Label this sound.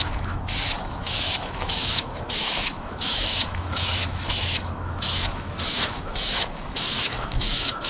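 spray paint can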